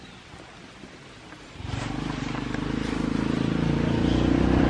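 A motorbike engine running, heard from about two seconds in and growing steadily louder as it comes closer.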